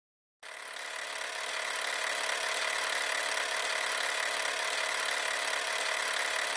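A steady, unbroken machine-like buzzing noise that starts abruptly about half a second in and holds at one level, fading out near the end.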